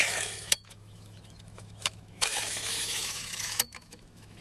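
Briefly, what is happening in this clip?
Fishing tackle being handled at the bank: scattered clicks and clinks.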